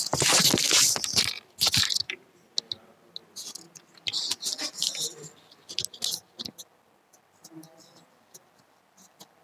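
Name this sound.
handling noise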